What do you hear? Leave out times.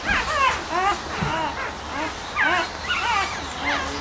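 Newborn Golden Retriever puppies, five days old, whimpering and squeaking.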